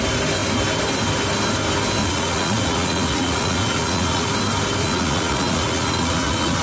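Candy front-loading washing machine spinning: a steady rushing whir with a faint high motor whine held over it.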